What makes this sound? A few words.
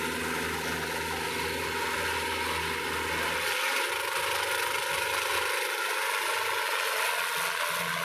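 tractor engine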